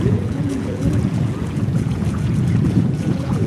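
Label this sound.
wind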